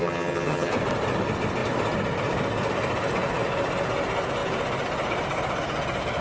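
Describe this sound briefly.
Class 14 diesel-hydraulic locomotive hauling coaches over a girder bridge, its engine running steadily under the rumble of the train.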